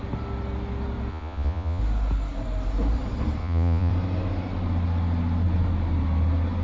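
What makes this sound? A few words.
excavator engine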